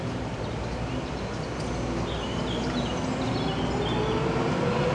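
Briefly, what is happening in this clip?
Vienna U-Bahn train pulling away from a station: a steady rumble growing louder.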